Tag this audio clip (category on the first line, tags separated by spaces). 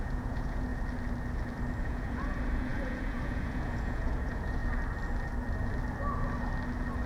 Soundscapes > Nature
raspberry-pi weather-data alice-holt-forest Dendrophone natural-soundscape modified-soundscape sound-installation artistic-intervention data-to-sound soundscape phenological-recording field-recording nature